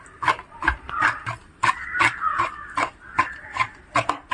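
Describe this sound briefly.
Thick cornflour-and-chilli batter being beaten with a ladle in a clay pot, making wet squelching slaps.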